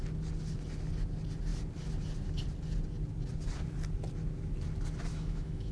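A small paintbrush stroking acrylic paint onto canvas: faint, short brushing sounds over a steady low hum.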